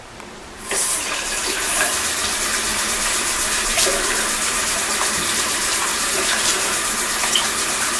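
Bathroom sink faucet turned on about a second in, then water running steadily into the basin, with small splashes as hands are washed under the stream. Faint.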